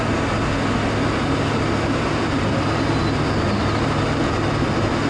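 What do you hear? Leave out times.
Steady rumble of a freight train out of sight, with a low locomotive engine drone running under it throughout.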